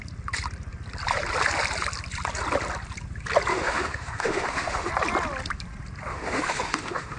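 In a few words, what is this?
water splash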